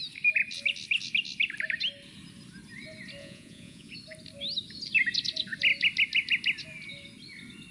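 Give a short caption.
Songbirds singing.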